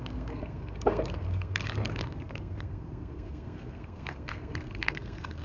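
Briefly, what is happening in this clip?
Water trickling and pouring from a hole in a plastic Ziploc bag into a foam to-go box, with a few short handling noises from the bag.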